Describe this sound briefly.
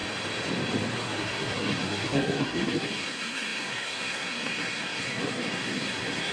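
Loaded tank cars of a freight train rolling past, steel wheels clicking over the rail joints with a high ringing squeal from the wheels on the rails.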